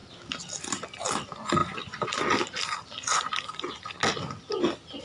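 Chewing and crunching of raw fresh vegetables close to the microphone: a run of small, irregular crunches and clicks, with one sharper click about four seconds in.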